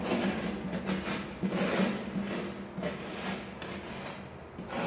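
A metal utensil scraping and rasping across the beaded surface of a coated EPS foam board in repeated strokes, roughly two a second, easing off briefly near the end before starting hard again.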